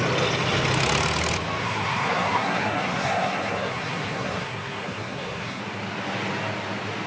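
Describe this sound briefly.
Model T Ford four-cylinder engines running, with crowd voices behind.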